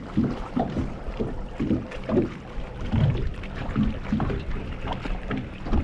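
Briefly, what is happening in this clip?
Irregular low rumbling and knocking aboard a small boat on the water, with wind buffeting the microphone.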